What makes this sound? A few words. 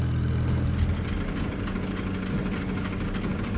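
tractor engine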